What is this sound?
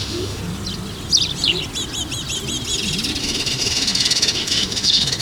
Soundscapes > Nature
empty schoolyard in Tunisia countryside
ambiance, ambience, birds, chicken, countryside, El-Kef, field-recording, school, school-yard, sparrow, sparrows, Tunisia, Tunisie, voices, women